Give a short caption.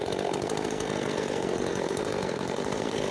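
Modified Husqvarna 359 two-stroke chainsaw idling.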